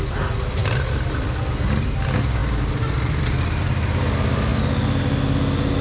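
Motorcycle engines running at low speed in city traffic, a steady low rumble.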